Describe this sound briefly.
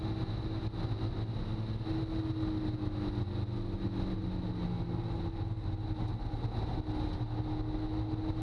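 Car engine heard from inside the cabin under hard acceleration.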